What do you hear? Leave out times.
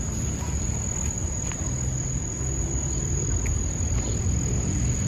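A steady, high-pitched insect drone.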